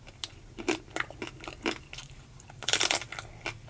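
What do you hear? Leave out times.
Close-miked biting into the ruby chocolate shell of an ice cream bar: the shell cracks and crunches, with chewing in between.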